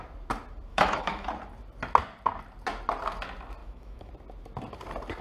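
Cardboard packaging and a plastic-wrapped external hard drive being handled: a string of short rustles, scrapes and knocks as the drive is lifted out of its box and set down on the bench.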